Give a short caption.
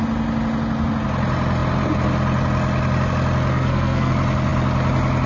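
Ford 655D backhoe loader's diesel engine running steadily while the backhoe arm is worked hydraulically up into its folded position. The engine note steps up and down in pitch several times.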